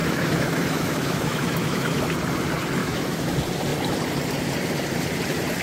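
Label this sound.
creek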